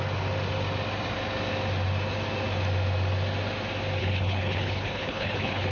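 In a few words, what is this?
fire engine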